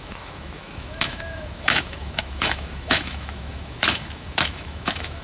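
A run of sharp snaps, about nine, irregularly spaced and a few loud, as water hyacinth stems are snapped by hand.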